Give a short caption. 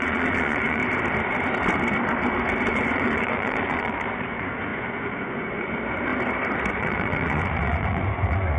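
Lionel O-gauge model train's motor and wheels rumbling steadily along three-rail track, heard from on board the train.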